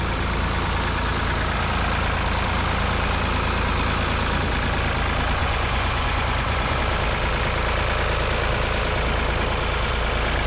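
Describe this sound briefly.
1974 Ford 3000's 2.9-litre three-cylinder diesel engine running steadily under load as the tractor pulls a mounted two-furrow plough through the soil. Loud and even throughout, heavy at the low end.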